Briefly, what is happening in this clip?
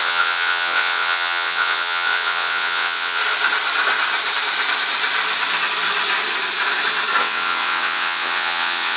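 Small kit-built electric motor on a toy boat running steadily, with a hissing buzz and a faint wavering whine.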